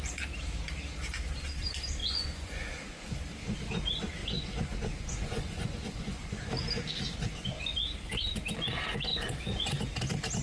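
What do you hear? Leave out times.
A pointed metal pick scraping and ticking irregularly against the inside of a Honda CT110 carburettor float bowl, breaking through a crust of varnish left by old fuel. Birds chirp in the background.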